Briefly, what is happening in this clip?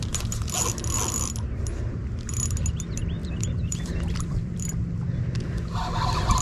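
Spinning reel working against a hooked smallmouth buffalo.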